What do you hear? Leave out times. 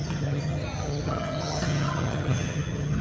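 Basketball bouncing on a hardwood gym floor during a game, with voices of players and spectators calling out and echoing in the large gym.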